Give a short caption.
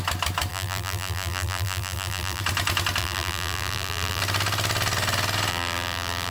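Kubota two-wheel walking tractor's single-cylinder diesel engine running under load, hauling a loaded trailer, with rapid, even firing beats.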